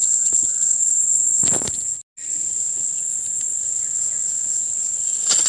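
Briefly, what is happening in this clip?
Insects trilling steadily at one high pitch, with a few brief rustles and knocks scattered through.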